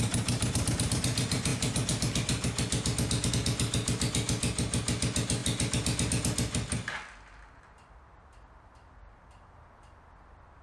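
A 1979 Honda CB400T's parallel-twin engine idling with an even pulsing beat, switched off about seven seconds in. After it stops, only faint, regular ticks remain.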